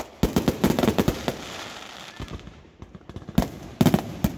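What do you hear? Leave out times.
Firecrackers going off in rapid strings of sharp bangs and pops.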